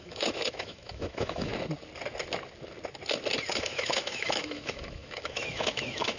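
Scattered irregular clicks, knocks and scuffs of someone moving about, with faint distant voices.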